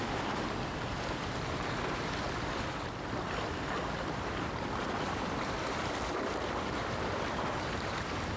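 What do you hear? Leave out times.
Waterfront ambience: wind buffeting the microphone over lapping harbour water, a steady rushing noise broken by short gusts.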